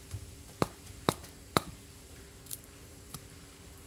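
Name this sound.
knife on bamboo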